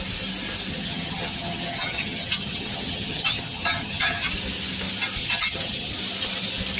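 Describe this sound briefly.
Shrimp, scallops, vegetables and steak sizzling on a hibachi steel flat-top griddle, a steady frying hiss with a few light clicks scattered through it. A steady low hum runs underneath.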